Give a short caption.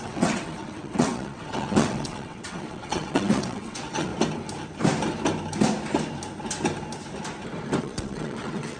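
Small mechanical power press running with a steady motor hum.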